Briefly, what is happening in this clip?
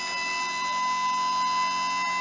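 A steady high-pitched mechanical whine from the 1988 Ford F7000 rollback truck, rising slowly and slightly in pitch, with a lower steady drone underneath.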